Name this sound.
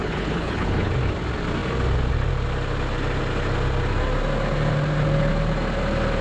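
tractor, shovel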